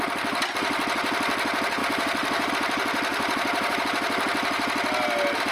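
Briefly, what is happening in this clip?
Gas engine of a Norwood portable bandsaw mill running steadily under load as its band blade saws through a cedar log.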